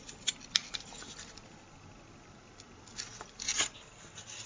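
Hard plastic parts of a 1/48 Hobby Boss Me 262 kit clicking and scraping in the fingers as the gun-bay section is pressed into the fuselage nose. A scatter of small, sharp clicks, with a busier cluster a little past the middle.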